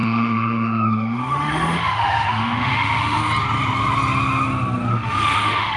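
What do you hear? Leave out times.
Toyota MR2 drifting: the engine revs up and down again and again while the tyres squeal in long, wavering screeches, with only brief breaks.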